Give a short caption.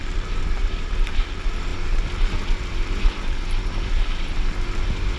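Suzuki DRZ 400 trail bike's single-cylinder four-stroke engine running while riding up a stony off-road track, heard through heavy wind buffeting on a helmet-mounted camera.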